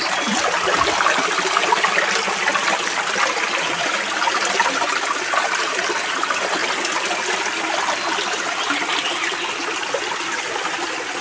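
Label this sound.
stream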